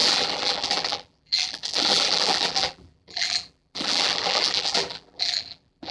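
Ice cubes clattering as they are scooped and dropped into a Boston shaker's metal tin and mixing glass, to chill both parts. The clatter comes in about five rattling bursts, each a second or less long, with short pauses between them.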